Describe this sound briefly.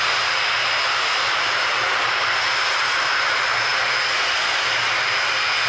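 Boeing 747 jet engines running at takeoff power during the takeoff run: a loud, steady rush of noise with two high steady whining tones over it.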